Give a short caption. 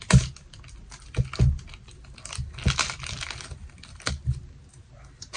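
Small clear plastic bags crinkling and rustling as they are handled.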